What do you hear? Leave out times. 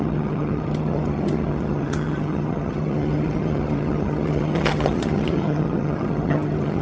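Engine of the work machine carrying a hydraulic tree shear, running steadily at an even pitch, with a few sharp knocks as the shear is worked.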